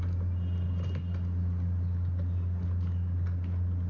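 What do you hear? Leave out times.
A loud, steady low hum with scattered clicks of computer keyboard keys being typed.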